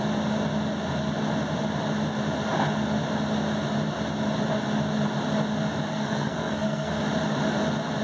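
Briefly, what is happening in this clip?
EuroCity passenger train running at speed on the line: a steady rolling noise with a constant low hum.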